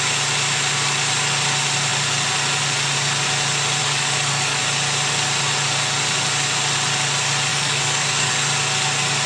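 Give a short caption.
A machine running steadily at an even speed: a constant low hum with a hiss over it, with no change in speed or load.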